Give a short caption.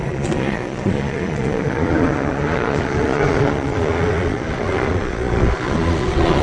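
An airplane passing over.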